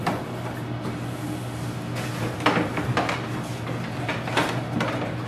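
A few faint clicks and rustles of a USB cable being plugged into the back of a laser printer and handled, over a low steady hum.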